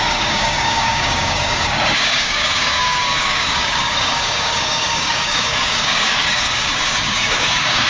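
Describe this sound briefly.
Vertical band sawmill running steadily and sawing keruing timber: a continuous machine noise with a faint blade whine that dips in pitch a few times.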